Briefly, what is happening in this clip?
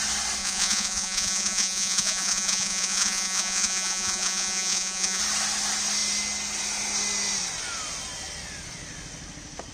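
Handheld electric air blower switched on.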